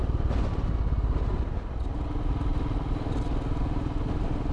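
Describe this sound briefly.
Royal Enfield Himalayan's single-cylinder engine running under way, over a steady rumble of wind on the microphone.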